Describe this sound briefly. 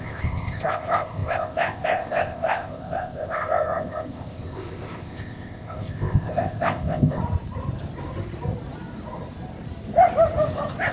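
Domestic animals calling in groups of short, repeated pitched calls that come and go several times.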